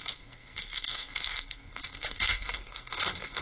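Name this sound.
card pack wrapper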